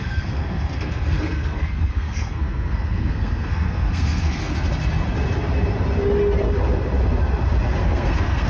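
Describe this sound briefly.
Freight cars of a mixed manifest train (tank cars, covered hoppers and boxcars) rolling past close by: a steady rumble of steel wheels on the rails.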